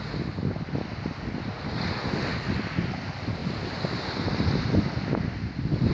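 Wind buffeting the microphone over a choppy sea, with a hissing wash of wind-driven waves that swells and fades every couple of seconds.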